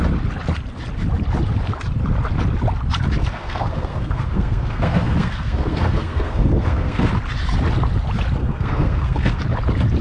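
Wind buffeting the microphone with a heavy, uneven rumble, over the irregular slap and splash of small choppy waves against a kayak's hull as it moves across the water.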